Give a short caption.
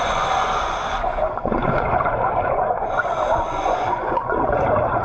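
Scuba diver breathing through a regulator underwater: a hissing inhale through the demand valve alternating with a gurgling, bubbling exhale.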